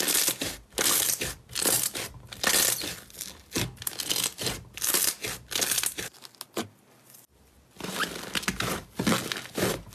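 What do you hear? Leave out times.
Hands squishing and pressing slime, making sticky pops and crackles.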